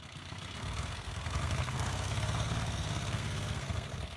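A VW Vanagon Syncro's 2.1-litre Waterboxer flat-four engine idling, with a steady low exhaust drone that swells over the first second and eases a little near the end.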